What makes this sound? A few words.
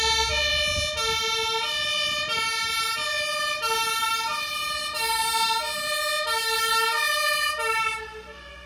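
fire truck siren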